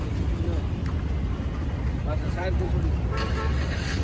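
Steady low rumble of car traffic and idling taxis, with a car horn sounding briefly near the end.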